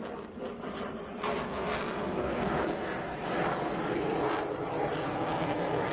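An aircraft's engine running loud and steady as it flies.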